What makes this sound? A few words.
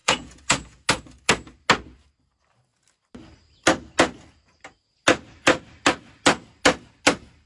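hammer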